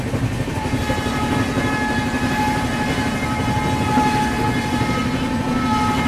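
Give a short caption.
Shatabdi Express coach running at about 122 km/h, heard at an open door: a steady loud rumble of wheels on rail and rushing air.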